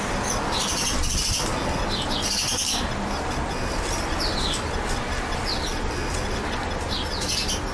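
Small bird chirping: short, falling chirps repeated every second or so, with a low thump about a second in, over a steady low rumble.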